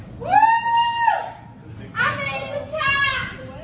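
A person's high-pitched squeal, rising and then held for about a second, followed by a second stretch of excited, high-pitched vocalising.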